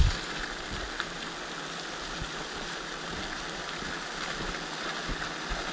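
Steady, even outdoor background hiss with a faint click about a second in; a low rumble stops just after the start.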